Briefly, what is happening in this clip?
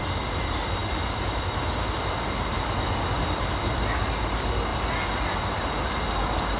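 Steady rushing noise with a low rumble, with a few faint short high chirps scattered through it.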